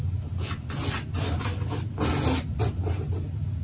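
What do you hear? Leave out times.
A charcoal stick scratching and rubbing across stretched canvas in many short, irregular strokes as lines are sketched in, over a steady low hum.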